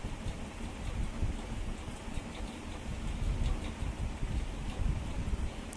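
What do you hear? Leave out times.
Steady rushing noise with a heavy, fluctuating low rumble.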